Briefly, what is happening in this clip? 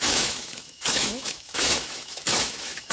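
Insects calling in a steady high-pitched drone, with scattered light ticks and rustles.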